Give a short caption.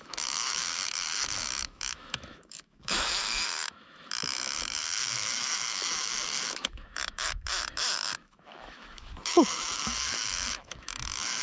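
Avet MXL two-speed reel's clicker ratcheting as the spool turns under a large hooked fish, in stop-start bursts with short pauses.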